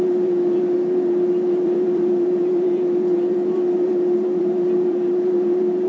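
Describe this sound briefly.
Steady drone of dairy manure-processing machinery: a solids separator running with a few steady pitches.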